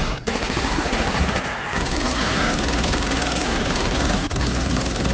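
Rapid, sustained automatic gunfire from a film shootout scene, a dense run of shots that barely lets up.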